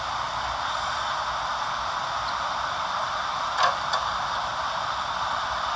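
Steady hiss of a camcorder tape playing back, with a sharp click about three and a half seconds in and a fainter one just after.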